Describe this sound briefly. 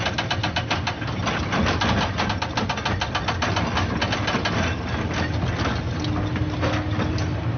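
An excavator's hydraulic breaker hammering rock and a rotary drum cutter grinding rock at the same time, over the steady hum of the excavators' diesel engines.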